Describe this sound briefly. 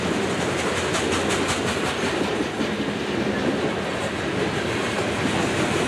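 A long string of coal hopper cars rolling past at speed: steel wheels rumbling and clacking steadily over the rails.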